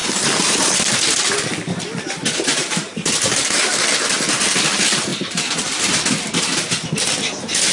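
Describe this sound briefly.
Pug puppies scampering over sheets of newspaper: rapid paper rustling and crinkling with quick clicks of paws and claws, in uneven bursts with brief lulls.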